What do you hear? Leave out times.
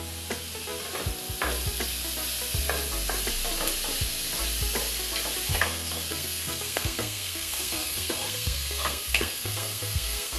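Minced garlic and onion sizzling in hot oil in a nonstick frying pan, with a wooden spatula stirring and scraping the pan in frequent light clicks over the steady sizzle.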